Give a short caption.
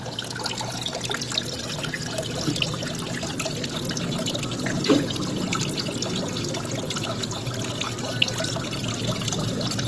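Steady trickle and lap of water in a turtle pond.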